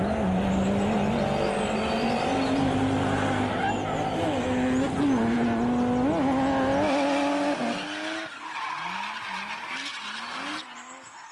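Motor vehicle engine sound running at a steady pitch with small wobbles for about seven seconds, then a string of short rising and falling revs that fade away briefly near the end before coming back.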